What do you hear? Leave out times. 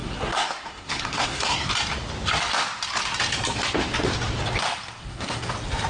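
Plastic DVD player casing knocking and clattering as it is yanked about on a cord against the ground and a wooden post.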